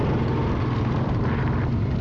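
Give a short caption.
ATV engine running steadily while riding across open ground, with wind buffeting the microphone.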